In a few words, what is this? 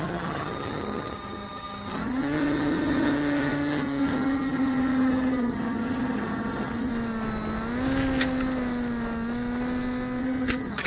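model aircraft motor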